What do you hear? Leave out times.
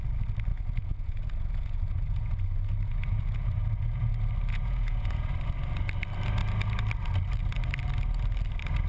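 Harley-Davidson V-twin engine running at a steady cruise with low wind rumble, while raindrops tick against the camera housing as many small clicks.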